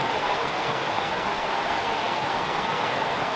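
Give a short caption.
A small freestone mountain stream running, a steady, unbroken rush of water.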